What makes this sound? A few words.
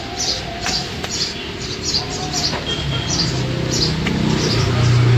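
bird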